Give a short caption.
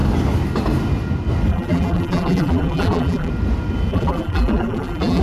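Autorack freight cars rolling past at close range: a steady rumble of steel wheels with repeated clicks over the rail joints. The level-crossing bell rings throughout.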